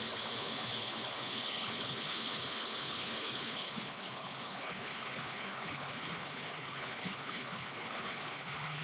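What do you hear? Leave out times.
Nissan SR20 2.0-litre four-cylinder petrol engine idling steadily, under a loud, even hiss.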